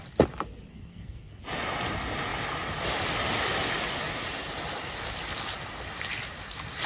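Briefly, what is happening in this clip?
A few sharp clicks.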